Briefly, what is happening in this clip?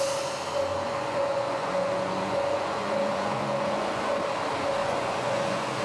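Kanto Railway KiHa 2203 and 2403 diesel railcars pulling out of a station.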